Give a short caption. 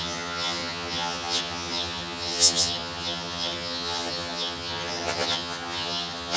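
Small birds chirping over a steady urban background, a run of short high notes repeating throughout.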